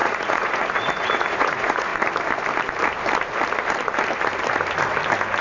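Crowd applauding: many hands clapping steadily and densely, without a break.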